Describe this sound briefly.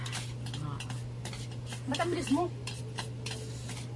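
Chopsticks clicking and scraping against a ceramic plate and a metal bowl as spicy noodles are stirred and picked up, with two short murmured vocal sounds. A steady low hum runs underneath.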